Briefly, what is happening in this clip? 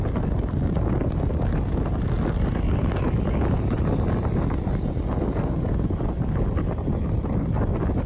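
Wind buffeting the microphone on a moving vehicle, a steady low rumble with road noise underneath.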